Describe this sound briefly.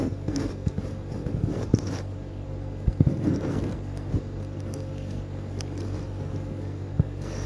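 Handling noise: a ginger kitten's fur and the holder's clothes rustle and scrape against the phone's microphone in irregular scuffles.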